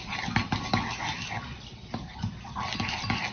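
Wooden stick stirring thick, sticky glue slime in a mixing bowl: faint wet scraping with a few light knocks of the stick against the bowl.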